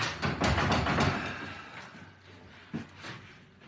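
A glass shop door being yanked and banged: a quick run of knocks and rattles in the first second or so, then a few fainter knocks near three seconds in.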